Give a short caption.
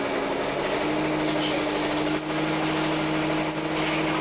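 2003 Orion VII CNG bus's Cummins C Gas Plus six-cylinder engine and drivetrain running, heard from inside the bus as a steady drone.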